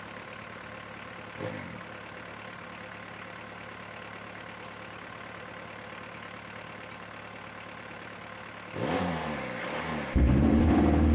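A car engine running quietly at idle, then revving up with a rising pitch about eight and a half seconds in. It suddenly gets much louder near the end, holding high revs as the car launches.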